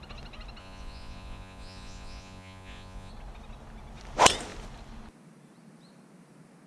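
A driver striking a golf ball off the tee: one sharp, loud crack about four seconds in, with faint chirping in the background before it. Another sharp crack comes right at the very end.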